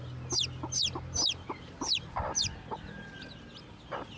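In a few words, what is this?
chick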